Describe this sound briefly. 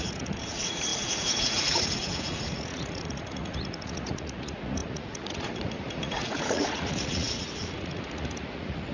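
Spinning reel being cranked to retrieve a lure, its gears ticking rapidly in spells, over wind buffeting the microphone.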